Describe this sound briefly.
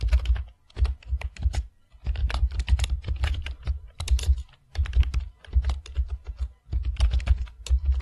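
Typing on a computer keyboard.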